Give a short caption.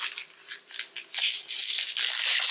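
Crinkling and rustling of foil trading-card pack wrappers and a cardboard box being handled by gloved hands, in bursts with short pauses.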